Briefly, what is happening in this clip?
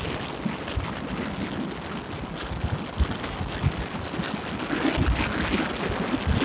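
Wind buffeting the microphone of a moving vehicle on the road.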